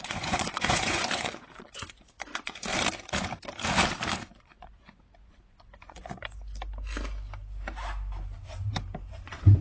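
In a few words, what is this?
plastic packaging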